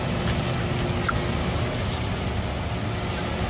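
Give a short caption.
Heavy construction machinery's diesel engine running steadily, a continuous low rumble, as a cut section of concrete drain is lifted.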